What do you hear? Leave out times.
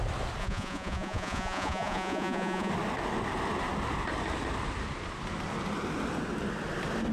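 Sea water rushing and splashing along the hull of the Hallberg-Rassy 54 sailing yacht as it sails through waves.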